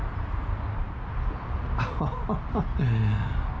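A man laughing briefly, a few falling chuckles about two seconds in, over a steady low background rumble.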